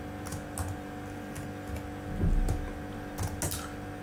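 Computer keyboard being typed on: faint, scattered keystroke clicks a few at a time with short pauses between them, over a faint steady hum.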